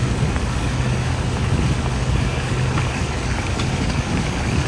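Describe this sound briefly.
Steady outdoor city background noise with a constant low hum under it.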